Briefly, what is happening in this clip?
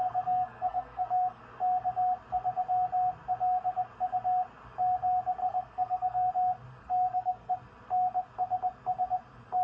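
Amateur radio transceiver sounding Morse code (CW).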